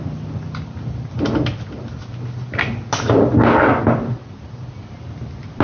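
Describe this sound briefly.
Handling noise from a plastic AC contactor as it is turned in the hands and a wire is pushed into its A1 coil terminal: a string of scrapes and knocks.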